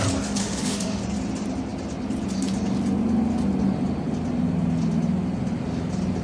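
Two dogs, a German shepherd and a small white dog, playing in sand: light scuffling and pattering of paws, with a brief high squeak near the start, over a steady low hum.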